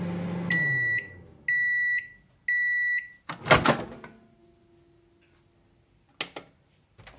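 Microwave oven running with a low hum that drops in pitch and dies away as it stops. Three half-second beeps then signal that cooking is done. A loud clunk about three and a half seconds in comes as the door is opened, and a few small clicks follow near the end.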